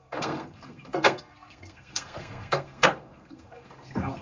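About five short, sharp clicks and knocks, spaced unevenly, as hands and tools work among the engine and battery connections in a boat's engine room. The engine is not running.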